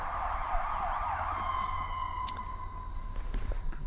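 Emergency-vehicle siren wailing, its pitch sweeping up and down and then settling into one steady tone about one and a half seconds in.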